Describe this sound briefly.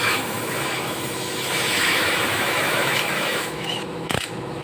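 Metal hand tools clicking, knocking and scraping on a Suzuki GD110 motorcycle engine's crankcase as it is taken apart, over a steady background hum.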